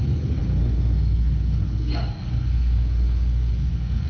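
A loud, steady low rumble, with one short voice call about two seconds in.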